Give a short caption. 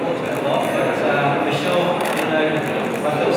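Speech only: a man talking into a handheld microphone, his words indistinct.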